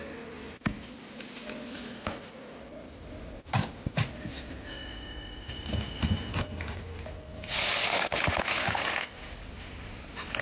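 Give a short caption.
Kitchen handling sounds.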